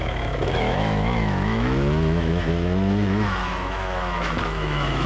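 Two-stroke JCM trials motorcycle engine revving under throttle. The pitch dips, climbs for about two seconds, then falls away, and a couple of sharp knocks come near the end.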